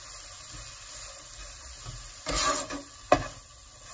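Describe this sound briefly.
Chopped carrot, leek and onion sizzling in a non-stick frying pan as they are stirred and tossed with a spatula, with several sharp knocks of the spatula against the pan.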